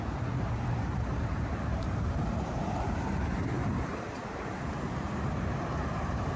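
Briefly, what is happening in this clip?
City street traffic: a steady wash of cars passing.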